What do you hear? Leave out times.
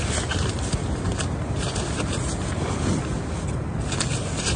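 Nylon rustling and crinkling as a down sleeping bag is stuffed into a nylon stuff sack by hand, with small scattered clicks and scrapes of fabric.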